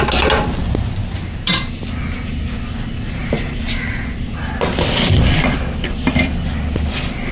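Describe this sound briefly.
A spoon stirring a bubbling green bean curry in a metal pan, clinking and scraping repeatedly against the pan.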